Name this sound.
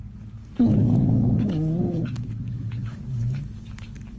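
dog snoring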